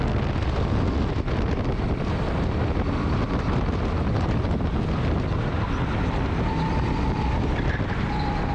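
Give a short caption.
Go-kart engine running continuously at track speed, with a thin whine that drifts slightly up and down in pitch, under heavy wind noise on the onboard microphone.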